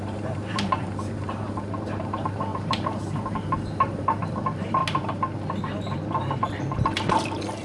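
Wet hands shaping a terracotta clay cup on a spinning potter's wheel: small wet clicks and drips over a steady low hum, with one sharper knock about seven seconds in.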